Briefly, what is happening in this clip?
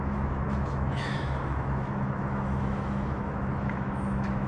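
Outdoor ambience.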